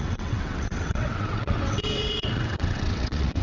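City road traffic noise, a steady rumble of passing vehicles, with a short higher-pitched tone a little past the middle.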